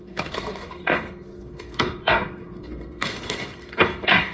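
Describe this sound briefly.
Tarot deck shuffled by hand: irregular papery slaps, flicks and short riffles of the cards.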